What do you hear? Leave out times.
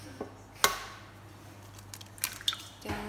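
An egg being cracked into a stainless steel bowl of milk.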